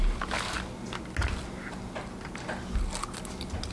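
Eating a salad of raw greens: a metal fork clicks against the dish several times, the sharpest click about one and a half seconds in, with chewing between the clicks.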